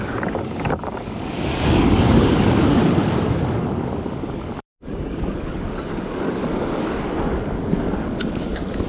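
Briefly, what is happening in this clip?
Sea surf washing up a pebble beach, with wind buffeting the microphone.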